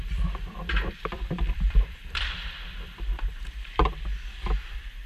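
Ice skate blades scraping and gliding on ice in long strokes, with scattered knocks and clicks of hockey gear over a steady low rumble.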